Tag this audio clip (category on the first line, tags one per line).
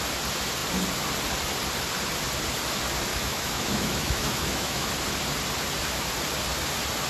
Soundscapes > Nature
nature
raining